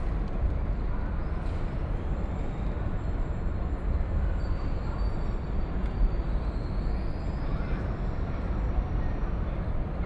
Sitting below the bridge
Binaural recordings, ( Proposal to turn up the volume )
Zoom H4n+ Soundman OKM II